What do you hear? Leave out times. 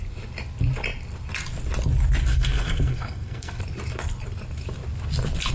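Metal knife and fork scraping and clicking against a ceramic plate as a breaded chicken cutlet is sawn through, in many short strokes, with two heavier stretches of sawing.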